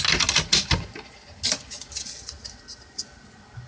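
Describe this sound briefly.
Plastic parts of a Bosch Tassimo pod coffee machine being handled: the brewing chamber's lid and disc holder click and clatter as they are taken out and put back and a T-disc pod is set in. The sounds come in irregular bursts of clicks and scrapes.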